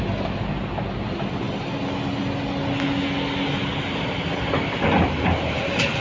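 Kobelco 350-class hydraulic excavator running, its diesel engine at a steady level with a steady hum as the boom and bucket swing. A few sharp knocks come near the end.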